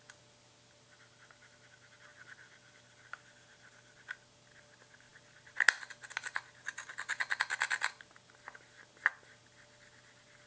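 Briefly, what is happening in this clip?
Pressed eyeshadow being scraped and chipped out of its compacts and pans with a small metal tool: scratchy, crumbly scraping in a few clusters, with scattered ticks of metal on the hard pans.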